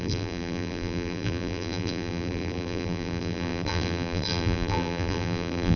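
Cutlery clinking against a plate while eating: a few light taps, then two louder ringing clinks about three and a half and four seconds in.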